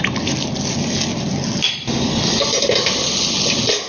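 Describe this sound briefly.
Ingredients being poured and splashed into a stainless steel mixing bowl, with irregular clinks of metal utensils.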